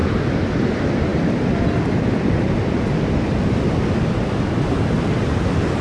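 Ocean surf breaking at a beach as a steady, even noise heaviest in the low end, mixed with wind on the microphone.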